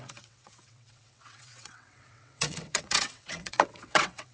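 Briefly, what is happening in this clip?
Clear acrylic cutting plates and a thin metal etched die clicking and clattering as they are stacked, fed through a die-cutting machine and taken apart again.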